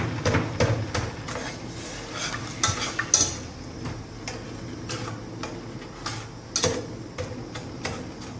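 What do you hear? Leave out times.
Metal spoon stirring in a stainless steel pot, scraping and clinking against its sides and bottom many times over.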